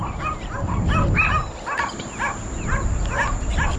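Several dogs barking over and over, a few barks a second overlapping one another, with a low rumble underneath.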